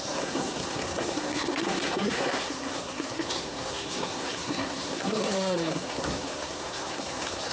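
Koi thrashing and slurping at the water surface as they take pellets, a continuous churning splash with many small plops and sucking clicks. A short vocal sound about five and a half seconds in.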